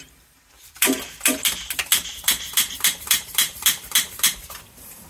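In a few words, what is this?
hand pump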